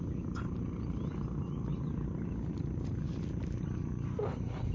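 Wind buffeting the microphone, a steady low rumble. A brief sharp sound with a falling pitch comes about four and a half seconds in.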